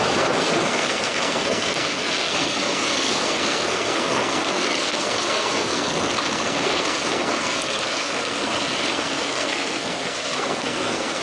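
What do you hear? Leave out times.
Mountain bike tyres rolling over a gravel dirt road, a steady rough rumbling noise.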